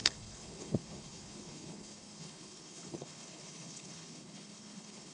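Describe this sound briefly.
Daiwa Legalis LT 3000 spinning reel being cranked through a slow retrieve: a faint steady whir.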